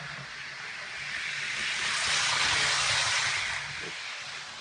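ICE 3 model train running fast along the track, the rush of its motor and wheels swelling as it passes close by and then fading, over a faint steady hum.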